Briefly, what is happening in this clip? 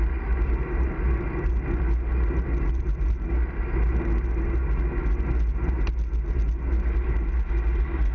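Loud, steady wind rumble on the microphone of a handlebar-mounted camera on a road bike riding along an asphalt road, mixed with the hum of the tyres on the road surface.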